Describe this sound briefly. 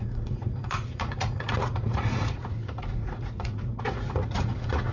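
Scattered plastic clicks and knocks from an Epson XP-340 inkjet printer's frame and paper-feed parts being gripped and pried by hand.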